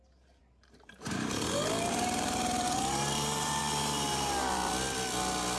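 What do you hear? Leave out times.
Small two-stroke engine of a backpack blower-spreader being pull-started.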